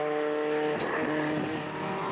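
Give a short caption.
Rally car engine, a Renault Clio, accelerating hard at full throttle.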